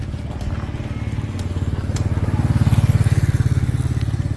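A motorbike engine going by on the road, its fast low putter growing louder to a peak about three seconds in and then fading.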